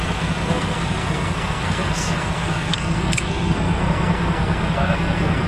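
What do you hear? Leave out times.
Coach bus engine idling steadily close by, a constant low hum.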